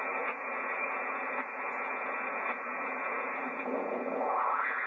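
Yaesu FT-757GX HF transceiver's speaker giving steady receiver hiss as the main tuning dial is turned across the 40-metre band. About four seconds in, a station's voice sweeps through with a gliding pitch as it is tuned past.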